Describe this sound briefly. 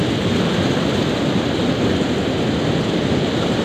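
Steady wind noise on the microphone over the rush of sea surf.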